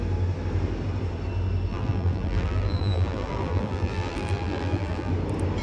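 Goods train of tank wagons rolling past close by: a steady low rumble of wagon wheels on the rails.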